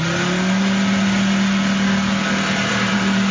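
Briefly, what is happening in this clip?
Off-road 4x4's engine revving hard as it pushes through deep mud.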